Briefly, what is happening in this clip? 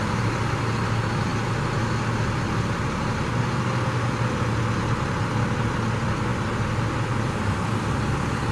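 International 4300 truck's diesel engine running steadily while powering the hydraulics that work the outrigger leg and knuckleboom.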